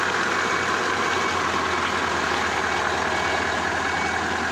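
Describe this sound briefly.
Scania 144L 530 lorry's V8 diesel engine idling steadily.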